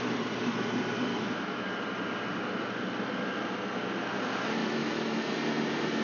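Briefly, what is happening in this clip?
Polaris Ranger 6x6 side-by-side driving along, its engine running steadily under the tire noise.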